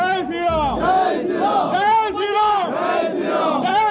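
A crowd of worshippers chanting a short devotional call in unison over and over, many voices overlapping and rising and falling with each call.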